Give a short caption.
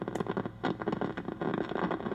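RCA 8-X-541 tube radio's loudspeaker putting out loud, distorted crackling and sputtering over a steady low hum. The radio is overloading under a strong signal, which the owner takes for a failing automatic volume control (AVC).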